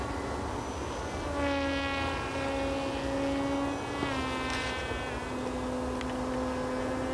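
Radio-controlled model plane's motor and propeller buzzing steadily overhead, a thin insect-like drone whose pitch steps up slightly about a second in and drops back about four seconds in.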